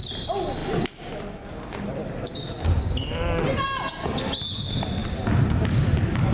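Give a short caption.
Basketball game sounds on a hardwood gym floor: the ball bounced in repeated dribbles, sneakers squeaking in short high squeals, and voices of players and bench calling out.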